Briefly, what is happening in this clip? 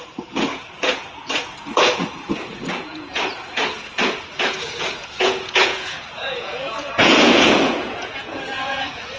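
Work at a building site: voices talking.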